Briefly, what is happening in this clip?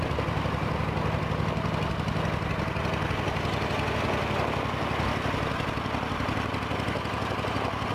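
Massey Ferguson 135 tractor's four-cylinder gasoline engine running steadily while the tractor is driven.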